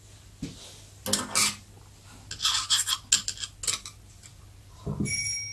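A flat screwdriver clicking and scraping on the metal end housing of an air compressor's electric motor, in short faint bursts. Near the end a brief metallic ring follows.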